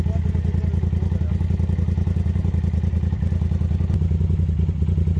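An off-road vehicle's engine running steadily close by: a loud, low, rapid even pulsing that holds its pitch.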